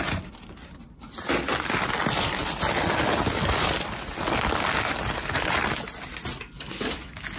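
Crumpled paper packing rustling and crinkling as it is pulled out of a cardboard box and opened out by hand, with a sharp crackle about a second in.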